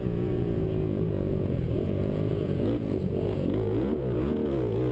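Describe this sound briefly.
Honda race quad's engine heard from the rider's helmet, revving hard under race throttle, its pitch constantly rising and falling as the rider accelerates, shifts and backs off through the corners.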